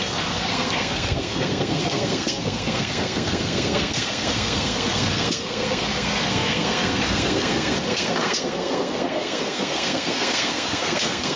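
Strong wind buffeting the microphone: a steady rushing noise with scattered small knocks.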